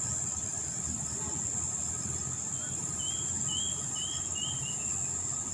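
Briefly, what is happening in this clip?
Insects trilling in a steady, high-pitched shrill.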